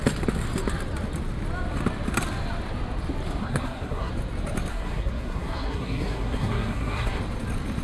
National Museum of Natural Science, 台中市 - In the square
In the square